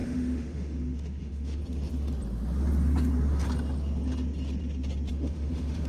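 Kubota SVL65-2 compact track loader's diesel engine working under load as the machine pushes a pile of mulch and brush with its grapple bucket, with scattered sharp cracks. It grows louder about halfway through as the loader comes closer.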